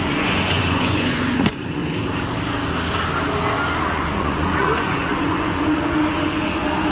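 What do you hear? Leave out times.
Steady motor-vehicle noise.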